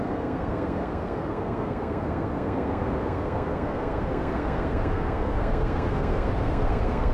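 Steady wind with a low rumble of wind buffeting the microphone, growing somewhat stronger in the second half.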